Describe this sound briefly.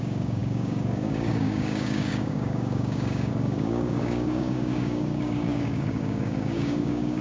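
Drag-race motorcycle engines running at close range and being revved, their pitch sweeping up and down several times.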